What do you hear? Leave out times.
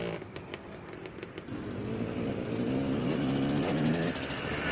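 Vintage enduro motorcycles revving hard as they pass one after another, the engine pitch rising and falling as riders open and close the throttle, with abrupt changes from one bike to the next.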